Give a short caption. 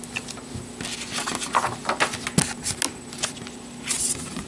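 Pokémon trading cards and their paper vending sheet being handled and peeled: scattered rustles and light clicks.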